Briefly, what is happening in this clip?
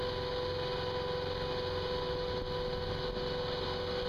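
Boat engine running steadily with the boat under way: an even drone with a constant hum in it.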